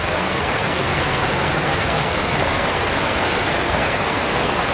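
River water running over stones, a steady even rush of flowing water.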